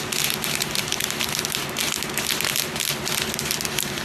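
Small plastic bags of diamond painting drills crinkling and crackling as they are handled, a run of quick, irregular crackles.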